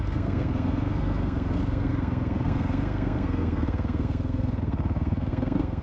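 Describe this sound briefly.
Honda CRF450RL's single-cylinder four-stroke engine running while the bike is ridden, its note rising and falling with the throttle.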